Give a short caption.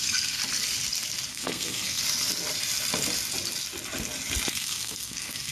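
An egg frying in oil in a frying pan, sizzling and crackling.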